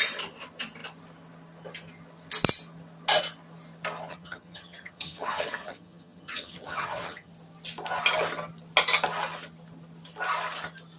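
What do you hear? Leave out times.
Aluminium cooking pot and its lid clinking and scraping in scattered short knocks and clatters as the lid is handled and set on the pot.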